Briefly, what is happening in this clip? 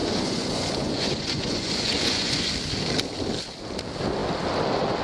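Skis hissing and scraping over packed snow, with wind buffeting the camera microphone.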